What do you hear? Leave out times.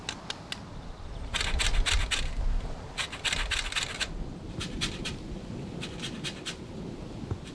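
Lime peel grated on a metal box grater: short runs of quick rasping strokes, about six runs with pauses between.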